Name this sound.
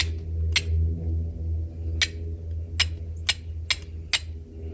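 flint and steel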